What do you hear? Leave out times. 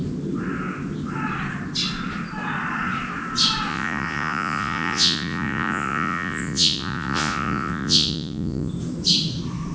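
A woodpecker calling.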